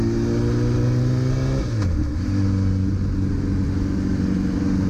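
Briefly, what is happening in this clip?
Honda CBR1000RR Fireblade inline-four engine under way, heard from a helmet chin mount.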